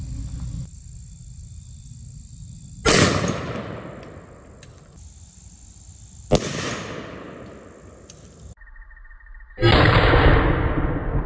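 20-gauge shotgun loaded with #2 buckshot firing: three sharp blasts, each trailing off in an echo, about three and a half seconds apart, the last the longest.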